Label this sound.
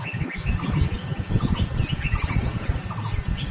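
bird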